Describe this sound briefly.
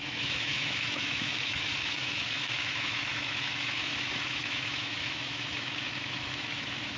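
Hot oil sizzling steadily around a whole chicken frying in a wok.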